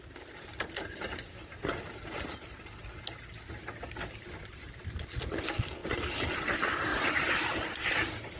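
Motorcycle on a rough, rocky track: a low rumble with scattered knocks and clatter, and a louder rushing noise from about five and a half to eight and a half seconds in.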